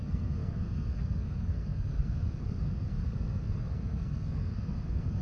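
Steady low rumble inside an airliner cabin, with the jet engines running at low power on the ground before takeoff.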